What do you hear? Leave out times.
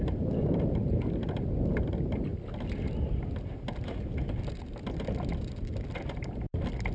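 Wind rumbling on the microphone and choppy water against an aluminum boat hull, with a run of light knocks and clicks as someone moves about on the deck.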